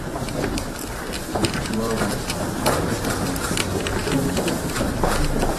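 Indistinct talk from several people amid the bustle of a group walking in a corridor, with many sharp clicks and footsteps through it.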